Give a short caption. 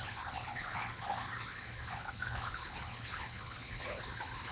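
Spring water trickling and burbling through a fieldstone channel, with a steady high hiss.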